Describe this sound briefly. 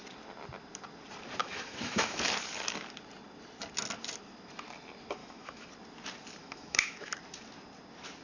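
Plastic packaging crinkling and crackling as a lens filter's plastic pouch and snap case are opened by hand.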